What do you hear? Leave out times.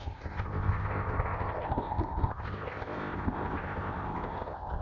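Motor kayak under way on its battery-powered motor: a steady low hum with a faint high whine and water noise.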